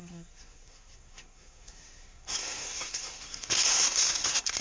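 Clear plastic trash bags rustling and crinkling as hands dig among them, loudest a little before the end. A brief murmur from a voice right at the start.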